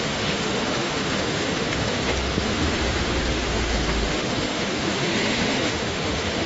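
Steady rain falling, with scattered sharp drop ticks through it.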